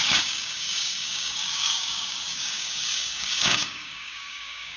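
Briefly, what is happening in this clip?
CNC plasma cutting torch cutting thin sheet metal.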